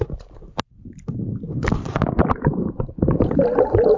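Water splashing and gurgling, heard through the microphone of an action camera dipped below the surface as a perch is released beside the boat. A sharp click and a moment of near-quiet just under a second in, then dense, muffled sloshing.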